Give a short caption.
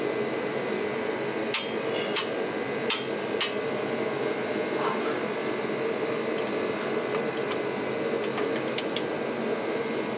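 A shop space heater's blower runs with a steady roar. Over it come scattered sharp metallic clicks, several in quick clusters, from a torque wrench and socket as the flywheel housing bolts are torqued down.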